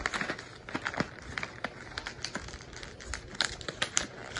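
A cat chewing dry puffed cat treats: irregular crisp crunches and clicks, with soft rustling underneath.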